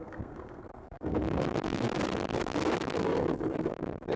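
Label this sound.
scuba bubbles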